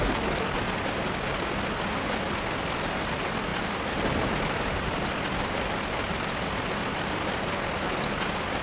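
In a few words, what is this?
background noise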